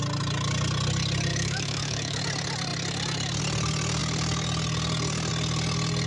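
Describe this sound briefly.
Old diesel tractor engine running with its silencer removed, the open exhaust loud.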